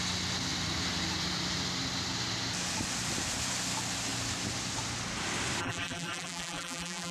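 Cars driving through deep street floodwater, their tyres throwing up spray: a steady rushing splash of water.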